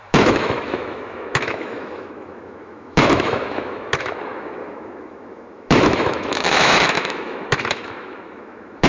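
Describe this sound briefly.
Neon Eagle 9-shot firework cake firing.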